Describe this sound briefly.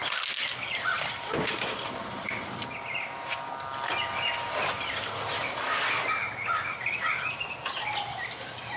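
Birds chirping faintly.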